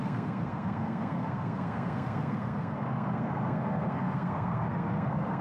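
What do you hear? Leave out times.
Jet airliner passing low overhead.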